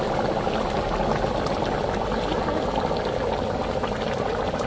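Chicken curry bubbling at a steady boil in an iron kadai, a dense even bubbling that starts a moment in and holds until a sudden cut at the end.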